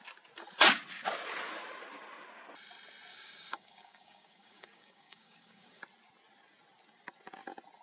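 A single rifle shot from a scoped hunting rifle about half a second in, very loud, with an echo that trails off over a couple of seconds.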